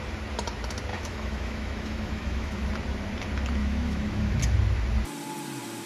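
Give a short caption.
Mayonnaise squeezed out of a plastic pouch onto chopped vegetables: faint crinkling of the pouch and small soft clicks.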